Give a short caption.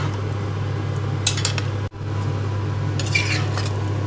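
Spatula scraping and knocking against a metal kadhai while stirring chicken curry, over a steady low hum.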